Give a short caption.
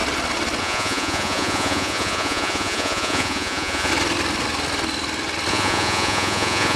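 Royal Enfield Bullet 500's single-cylinder four-stroke engine pulling the bike along on the road, with a few brief drops in level early on. It runs without banging or popping on the overrun, its exhaust sealed at the cylinder head.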